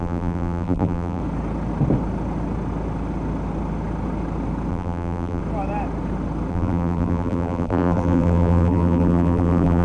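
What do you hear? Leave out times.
Toyota Land Cruiser Prado 90 series engine idling.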